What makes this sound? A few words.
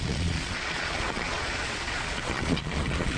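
skis on snow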